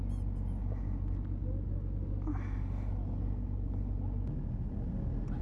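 Motorcycle engine idling steadily, its low note changing about four seconds in. Short high chirps sound near the start.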